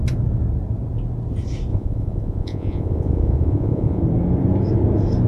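Car cabin noise while driving: a steady low rumble of road and engine, with a couple of faint clicks.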